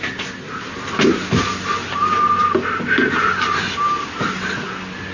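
Soft, faint whistling of a few short notes in a small room, with a few light clicks and taps around it.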